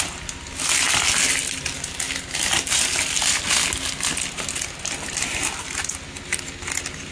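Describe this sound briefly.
Plastic padded mailer being handled and squeezed, with irregular crinkling and rustling that comes and goes.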